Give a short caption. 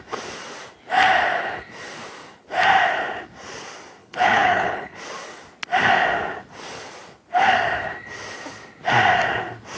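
Powered, audible yoga breathing.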